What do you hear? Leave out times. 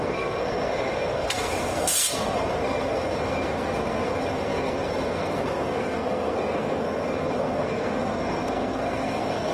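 Diesel freight locomotives pulling slowly away at close range, their engines running under a steady rumble of wheels on rail.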